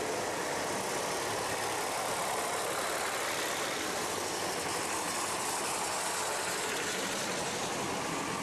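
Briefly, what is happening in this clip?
Engines of old farm tractors driving past one after another, running steadily.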